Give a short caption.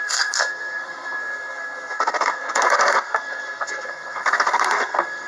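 MIG welder laying short tack welds on a thin steel body patch.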